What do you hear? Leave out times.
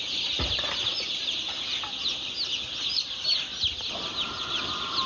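A crowd of newly hatched chicks peeping without pause, a dense chorus of short, high cheeps, with a couple of lower calls now and then.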